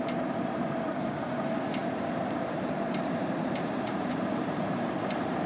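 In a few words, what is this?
fire engine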